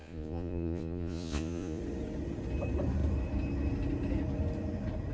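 Train running with a steady low rumble, and a short hiss about one and a half seconds in.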